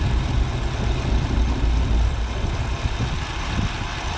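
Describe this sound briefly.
1987 Chevy Suburban's swapped-in V8 idling low and unevenly with a miss (a hiccup). The owner suspects the plug wires, the distributor advance or a vacuum leak.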